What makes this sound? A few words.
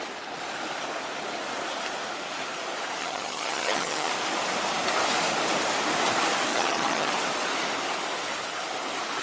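waves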